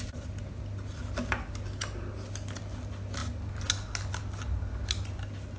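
Jumbo wooden craft sticks clicking and tapping against one another and the table as they are pushed under a rubber band around a cardboard roll: scattered, irregular light clicks over a low steady hum.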